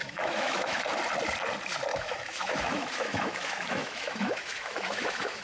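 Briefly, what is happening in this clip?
Bare feet splashing step by step through a shallow stream, water sloshing around the legs, growing fainter as the wader moves away.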